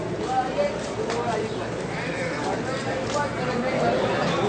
Santiago de Cuba, calle Jose Maria Heredia
street corner near the market place
December 2003